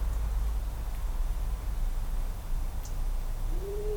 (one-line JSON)
{"title": "Dorridge, West Midlands, UK - Garden 11", "date": "2013-08-13 13:00:00", "description": "3 minute recording of my back garden recorded on a Yamaha Pocketrak", "latitude": "52.38", "longitude": "-1.76", "altitude": "129", "timezone": "Europe/London"}